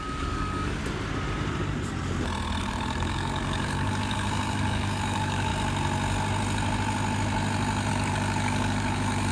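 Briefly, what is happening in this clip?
Heavy diesel engine of earthmoving machinery running steadily under work.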